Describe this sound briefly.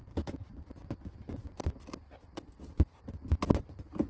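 Utility knife blade scoring and cutting through a thin laminated wood wall panel.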